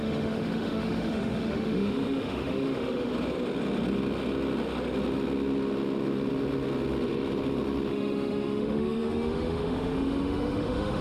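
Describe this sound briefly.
Racing kart engine running hard on track, heard from on board the kart.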